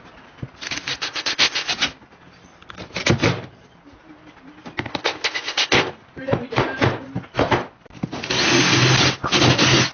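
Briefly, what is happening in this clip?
Cordless power tools working pine.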